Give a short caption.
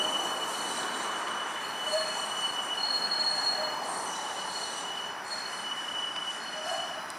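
Flexity Outlook streetcar's steel wheels squealing as it rounds a tight curve of track at low speed.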